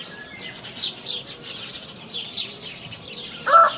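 Small songbirds chirping in quick, repeated high notes. Near the end a rooster begins to crow, one long call that is louder than the birdsong, as a morning wake-up sound.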